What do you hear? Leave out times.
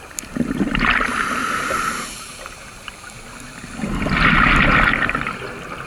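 A scuba diver breathing through a regulator underwater.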